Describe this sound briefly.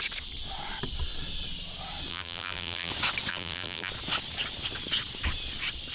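Dog and coyote yipping and barking.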